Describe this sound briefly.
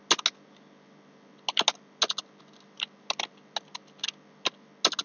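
Computer keyboard keys clicking as text is typed, in short irregular runs of keystrokes with brief pauses between them.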